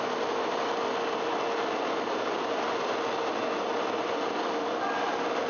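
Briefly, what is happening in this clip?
Steady machinery noise.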